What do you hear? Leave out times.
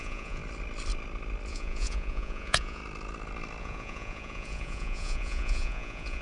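Spruce branches and needles rustling and scraping against a climber's helmet and gear as he pulls himself up the trunk, with many small clicks and cracks of twigs.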